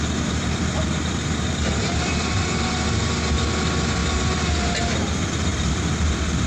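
Komatsu PC 200 excavator's diesel engine running steadily, with a single sharp click about five seconds in.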